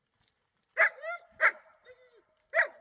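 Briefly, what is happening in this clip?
A dog barking.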